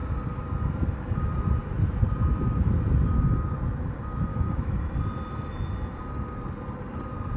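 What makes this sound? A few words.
reversing beeper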